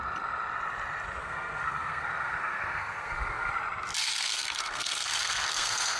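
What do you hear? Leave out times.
Radio-controlled scale CAT wheel loader working a load of gravel ballast.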